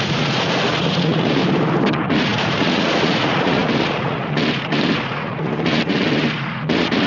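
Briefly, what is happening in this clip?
Dense battle sounds: rapid, overlapping gunfire from automatic weapons, mixed with explosions.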